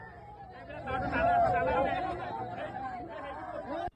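Several people's voices at once, grieving relatives talking and crying over one another, louder from about a second in.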